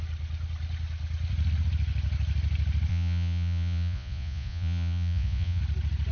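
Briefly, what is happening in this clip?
Side-by-side UTV engine running at low revs as the machine crawls down a rock ledge.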